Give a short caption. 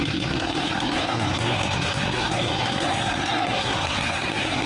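Stihl MS880, a large two-stroke chainsaw, running at full throttle while cutting through a big log. Its pitch sags and recovers several times as the chain loads up in the cut.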